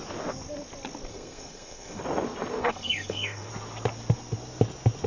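Crickets chirping steadily, with two short falling bird chirps about two and a half seconds in and a few faint taps near the end.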